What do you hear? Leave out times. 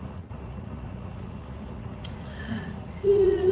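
Steady low room hum.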